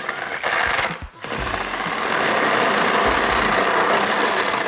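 Cordless drill spinning a socket on a long extension to back out screws from a plastic truck grille: one short run, a brief pause, then a longer steady run.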